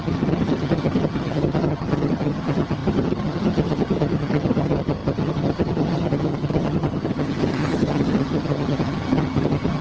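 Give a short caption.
Motorcycle riding at speed, heard from a camera on the bike: wind rushing over the microphone with the engine underneath.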